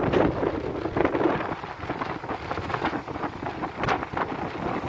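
Wind blowing across the phone's microphone in uneven gusts.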